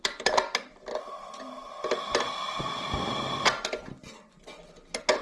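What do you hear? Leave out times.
Propane Coleman lantern: a few light clicks and knocks as it is handled at the valve.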